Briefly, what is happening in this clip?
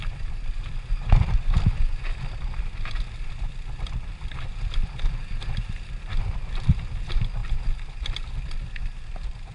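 Mountain bike riding down a rough dirt singletrack, heard from a body-mounted action camera: wind buffeting the microphone with a steady low rumble, and frequent knocks and rattles as the bike jolts over bumps in the trail.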